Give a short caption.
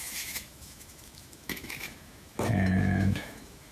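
Wooden pepper mill grinding black pepper.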